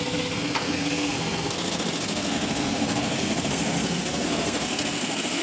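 A large engine running steadily, with an even, low hum.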